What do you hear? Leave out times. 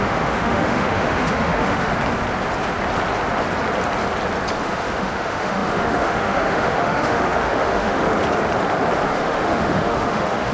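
Steady rain, with traffic on wet pavement. Tyre hiss swells and fades several times as vehicles pass.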